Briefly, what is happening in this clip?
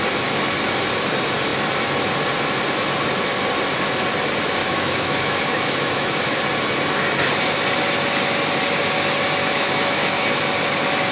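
A milling machine spindle runs steadily with a whine of several held tones while a small cutter engraves a metal block.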